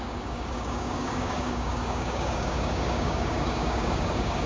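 Diesel engine of a semi truck idling with a steady low rumble under an even hiss, rising slightly in level over a few seconds.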